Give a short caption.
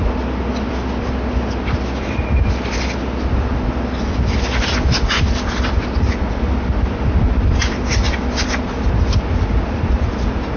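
Paper being handled by hands: instant photos and paper cards slid, lifted and laid onto a journal page, in soft rustles and light taps.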